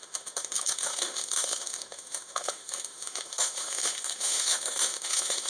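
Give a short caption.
Clear plastic shrink wrap crinkling and tearing in irregular crackles as it is peeled off a Blu-ray case.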